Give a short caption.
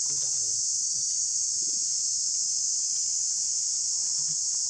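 A loud, steady, high-pitched drone of an insect chorus that never lets up. A few short falling chirps come through it now and then.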